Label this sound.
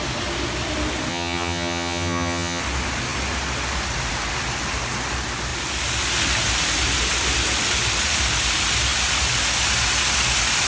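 waterfall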